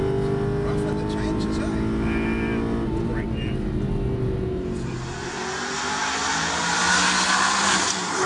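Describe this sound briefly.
Aston Martin V8 Vantage's V8 engine heard from inside the cabin on track, accelerating hard: its note rises and drops back several times as it changes up through the gears.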